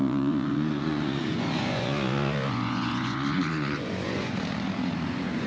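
Motocross bike engine running hard, its pitch shifting up and down in steps a few times.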